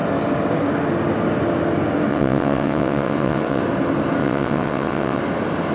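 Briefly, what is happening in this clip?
Container gantry crane at work lowering a container onto a barge: steady machinery noise with a motor hum that wavers slightly in pitch.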